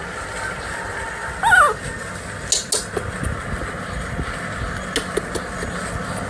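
A baby monkey gives one short squeal that falls in pitch, about one and a half seconds in. About a second later come two sharp clicks close together, the loudest sounds here, and a single fainter click follows near the end.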